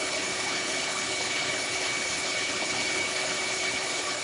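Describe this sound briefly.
Bandsaw running steadily with a narrow scroll blade, cutting through a block of wood: a constant motor-and-blade noise with a faint steady whine.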